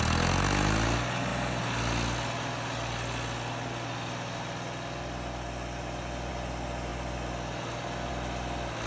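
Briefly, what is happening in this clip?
Massey Ferguson 246 tractor's three-cylinder diesel engine running as it works through loose, dug soil. Its pitch sinks.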